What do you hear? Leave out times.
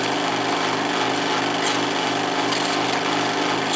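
16mm film projector running with a steady mechanical clatter from its film-advance mechanism.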